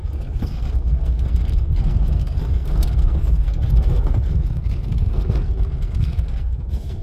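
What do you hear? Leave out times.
Inside a 1990 Lada Samara (VAZ-2108) rolling slowly downhill over a broken, rocky gravel track: a steady low rumble from the car and tyres, with frequent knocks and rattles as the suspension and body go over loose rocks.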